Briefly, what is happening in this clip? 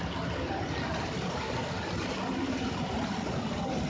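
Steady rumble and whir of H0-scale model trains running on a large layout, under the even background noise of an exhibition hall.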